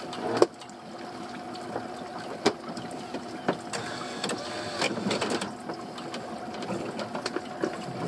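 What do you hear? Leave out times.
Boat's pot hauler winding a rope in over the side with a steady mechanical hum, with repeated knocks and clatter as the line and gear come aboard.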